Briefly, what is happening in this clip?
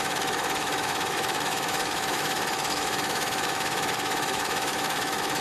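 Cine film projector running: a steady mechanical whirr with a constant high hum, unchanged throughout.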